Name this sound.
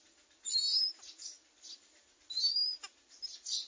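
nestling birds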